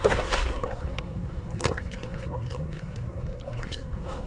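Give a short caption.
Water splashing and dripping at a fishing kayak, with scattered sharp clicks and knocks.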